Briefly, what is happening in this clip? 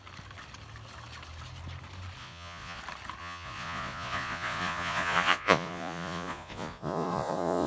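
Skateboard on concrete: wheels rolling and a grind scraping along a ledge, growing louder.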